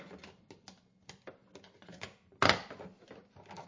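Irregular plastic clicks and scrapes as the snap-on plastic access cover of an ice machine's control panel is pried loose with a putty knife. About two seconds in there is one much louder sharp snap as the cover comes free.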